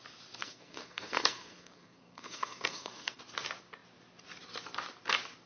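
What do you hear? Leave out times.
Paper pages and flaps of a handmade journal being lifted and turned by hand: irregular short rustles and crinkles of paper and card, with brief pauses between them.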